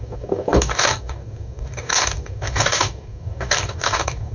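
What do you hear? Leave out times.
2x2 speed cube (MoFang Jiaoshi MF2S) being turned fast by hand.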